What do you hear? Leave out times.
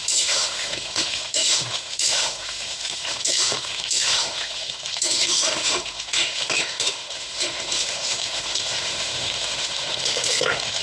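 A metal spatula stirring jackfruit curry in a metal kadai: frequent sharp clinks and scrapes against the pan over the steady sizzle of the simmering, watery masala.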